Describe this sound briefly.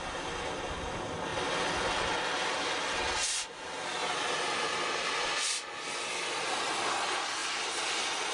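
Oxy-acetylene torch hissing steadily while it heats and cuts out a broken-off bolt.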